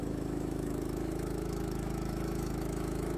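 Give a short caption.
Riding lawn tractor's gasoline engine running steadily, freshly started, while it burns off oil from a crankcase that is way overfilled, the cause of its heavy white smoke.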